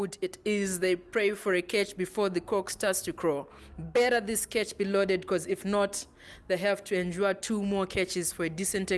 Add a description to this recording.
Linda Gabriel, “Sins of our Mothers…”, ...for these recordings, we decided to move to the large backyard office at Book Cafe. Evenings performances picked up by then and Isobel's small accountant office a little too rich of ambience .... some were broadcast in Petronella’s “Soul Tuesday” Joy FM Lusaka on 5 Dec 2012: